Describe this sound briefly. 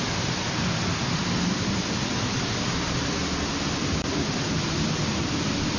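Tall waterfall plunging onto rocks at close range: a loud, steady rush of falling water.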